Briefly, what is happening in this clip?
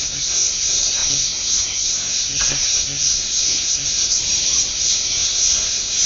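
Dusk chorus of rainforest insects: a dense, steady, high-pitched shimmer of fast trills and buzzes, with a few faint short calls from other animals now and then.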